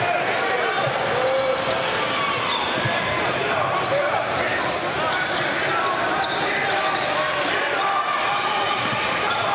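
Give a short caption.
Game sound from a basketball arena: a basketball bouncing on the hardwood court under the steady hubbub of the crowd's voices.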